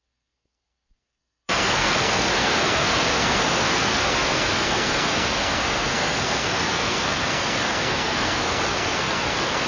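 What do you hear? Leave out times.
Loud, even static hiss of analog video snow on an old videotape recording.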